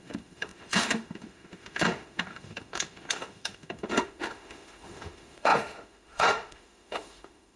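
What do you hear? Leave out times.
Omega centrifugal juicer being opened: a series of sharp plastic clicks and knocks as the lid's latch arms are released and the lid is lifted off.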